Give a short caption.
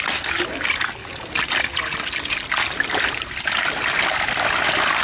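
Water splashing and sloshing as a woven bamboo basket full of eels and climbing perch is swished through shallow muddy water to wash the catch.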